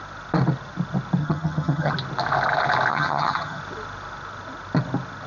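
Hot water poured from a thermos flask into a plastic measuring jug of chocolate powder: a loud knock about half a second in and a run of small clicks and knocks, then the water stream splashing for about a second, and another knock near the end.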